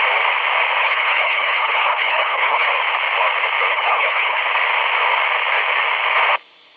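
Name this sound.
two-way radio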